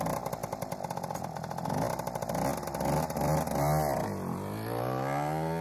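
Small motorcycle engine running with rapid, even firing pulses, then revving: the pitch dips about four seconds in and climbs steadily before dropping away near the end.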